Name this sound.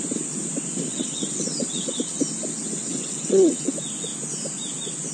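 rooster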